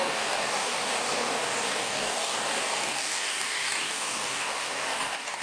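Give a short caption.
Vintage tinplate model trains running close by on tinplate track: a steady metallic rattle and clatter of wheels on the sheet-metal rails, with a couple of abrupt drops in level.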